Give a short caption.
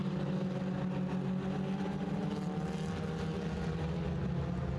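Several four-cylinder stock race cars' engines running together on a dirt oval, heard from a distance as a steady drone whose pitch slowly rises and falls as the cars circle the track.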